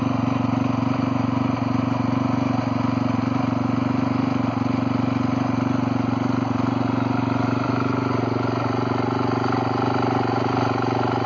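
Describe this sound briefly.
Honda CRF450R's single-cylinder four-stroke engine idling steadily on the stand.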